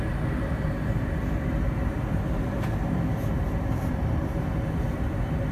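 Amana 95 IIQ gas furnace running steadily with its burners lit: an even low rumble with a faint hum.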